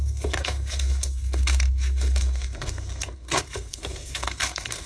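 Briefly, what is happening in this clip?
Yellow gym chalk blocks crushed and crumbled in the hands: a dense, dry crunching and crackling of breaking chalk and sifting powder, with sharper snaps here and there as pieces break.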